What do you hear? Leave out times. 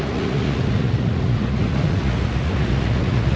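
Harbour ferry's engines running under way, with propeller wash churning and wind buffeting the microphone.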